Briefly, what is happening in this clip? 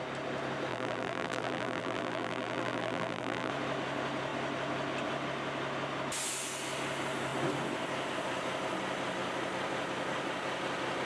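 Cummins L10 diesel engine of a rollback truck running steadily with the PTO engaged, driving the hydraulic pump that slides and tilts the bed.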